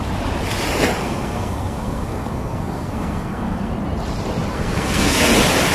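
Waves washing on a beach, with a steady wind rumble on the microphone; one wash swells louder about five seconds in and fades a second later.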